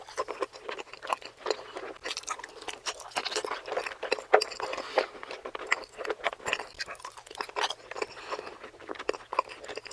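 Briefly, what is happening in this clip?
Close-miked chewing of soft steamed dumplings: a continuous run of wet mouth clicks and smacks.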